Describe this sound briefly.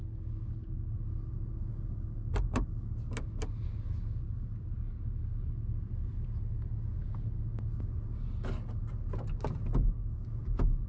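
Steady low hum inside a 2020 Honda Pilot's cabin, broken about a dozen times by short sharp clicks and knocks as interior controls and the overhead light are handled.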